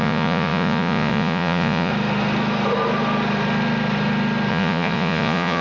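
Pacific Tek PV-100 vacuum excavator's engine running steadily under load, with the rush of air as the duck-bill pickup wand sucks water and slurry off wet pavement.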